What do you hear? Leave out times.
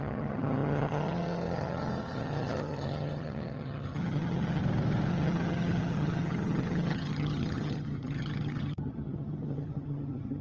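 Motorcycle and car engines revving and accelerating past in several cut-together shots, their pitch rising and falling.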